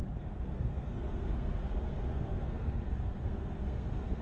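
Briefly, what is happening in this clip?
4x4 driving on a gravel dirt track: steady low rumble of engine and tyres on loose stones, with wind buffeting the microphone.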